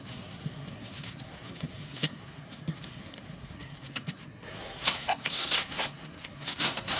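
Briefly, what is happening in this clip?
Parchment paper rustling and crinkling while a wooden rolling pin rolls shortcrust tart dough.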